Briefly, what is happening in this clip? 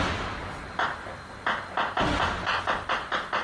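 Celebratory gunfire into the air, heard from indoors: a dense crackle of overlapping shots.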